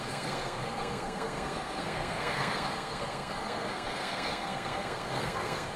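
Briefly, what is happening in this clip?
An R32 subway car running on elevated track, its wheels rolling on the rails.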